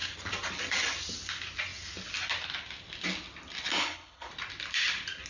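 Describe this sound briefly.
A partly inflated black latex twisting balloon being squeezed and twisted by hand, giving a scattered series of short rubbery squeaks and snaps.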